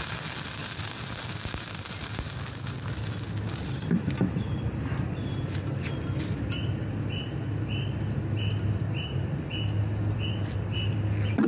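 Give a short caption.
A small fire on pavement flares with a loud hiss, crackles and ticks.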